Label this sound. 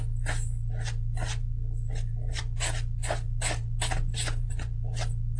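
spatula stirring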